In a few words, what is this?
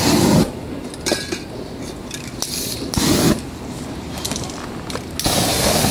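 spray can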